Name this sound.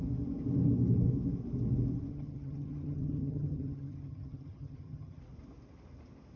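thunder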